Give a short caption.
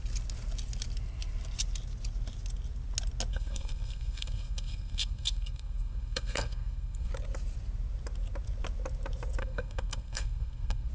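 Light clicks, taps and small metallic rattles of a precision screwdriver and small parts against a laptop's frame during disassembly, a few louder clicks standing out, over a steady low hum.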